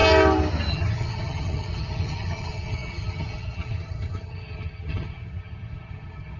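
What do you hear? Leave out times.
Nathan K5LA five-chime air horn on a Norfolk Southern GE Dash 9-44CW locomotive blowing the grade-crossing signal.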